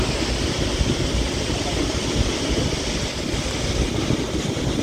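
Wind buffeting the microphone over the steady rush of river water pouring through dam floodgates.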